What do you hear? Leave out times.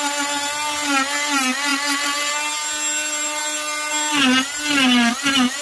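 Wesco oscillating multi-tool running with a steady high whine while carving into a block of wood, its pitch dipping again and again as the blade bites into the wood and the motor slows under load.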